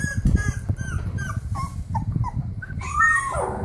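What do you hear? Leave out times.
Three-week-old bulldog puppy whimpering: a string of short, high squeaks, each dropping in pitch.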